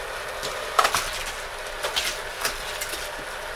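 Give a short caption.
Hot Wheels die-cast car and plastic boulders clattering on plastic toy track.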